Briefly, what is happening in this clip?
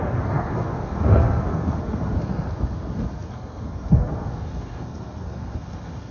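Steady rain falling.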